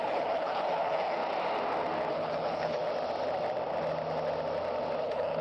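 Fire truck engine running steadily.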